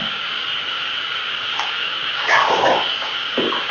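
A few faint dog yelps in the second half, over a steady hiss.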